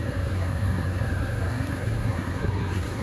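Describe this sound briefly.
Four-wheeler (ATV) engine running steadily under way, a constant low drone with only slight changes in pitch.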